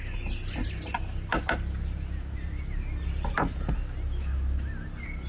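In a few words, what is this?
mortar and pestle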